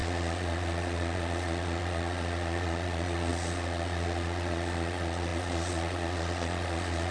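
Steady low mechanical hum, unchanging in level, with a few faint rustles of denim being handled.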